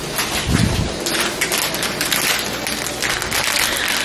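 Close handling noise: a sharp knock at the start and a dull thump about a second in, then light, irregular clicks and rustles.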